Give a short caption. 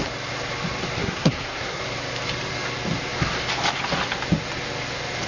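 Cardboard shipping box being handled: scattered light knocks and a brief scrape of cardboard, over a steady background hum.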